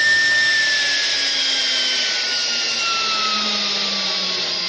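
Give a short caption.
Spindles of a two-head CNC router running with a high steady whine while carving wood panels.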